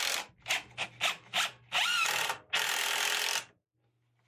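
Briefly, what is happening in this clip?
Cordless drill boring a pilot hole into wood blocking in a run of short trigger pulls, the motor whining up with each one, with a few longer runs.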